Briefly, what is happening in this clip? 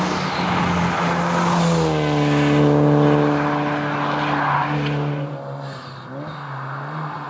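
Mitsubishi Lancer Evolution VIII rally car's turbocharged four-cylinder engine revving hard at racing pace, its pitch repeatedly climbing as it accelerates and dropping at gear changes and braking, over several passes.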